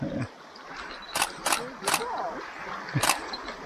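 Camera shutter firing four times at uneven intervals, as quick sharp clicks: two close together about one and a half seconds in, then single clicks near two and three seconds in. Brief faint voices murmur between them.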